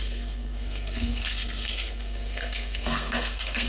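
Candy wrapper crinkling and rustling as it is unwrapped by hand, a string of short crackles that grows busier in the second half.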